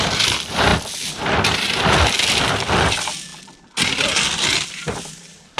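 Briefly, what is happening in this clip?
Crunching, crackling noise in several short stretches, with abrupt cuts between them.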